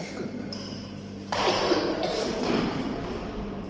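Sounds of a badminton rally in a hall: light taps and thuds of racket, shuttlecock and footwork over a steady low hum, with a louder rush of noise starting about one and a half seconds in.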